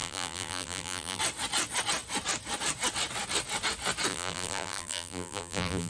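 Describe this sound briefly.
Hand saw cutting through a thick, large-bore bamboo stalk.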